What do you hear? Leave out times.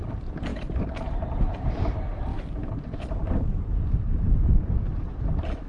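Bicycle riding over a gravel dirt track: wind buffeting the microphone and tyres crunching on loose gravel, with frequent clicks and rattles.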